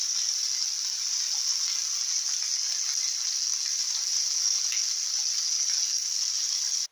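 Sardines shallow-frying in oil in a frying pan: a steady sizzle with scattered small crackles and pops. It cuts off abruptly near the end.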